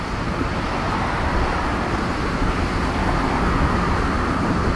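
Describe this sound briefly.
Street traffic ambience.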